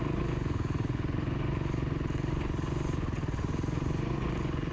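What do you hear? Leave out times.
Dirt bike engine running continuously while riding, the revs shifting up and down a little.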